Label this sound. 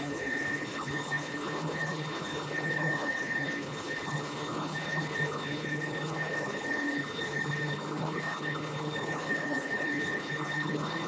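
vacuum cleaner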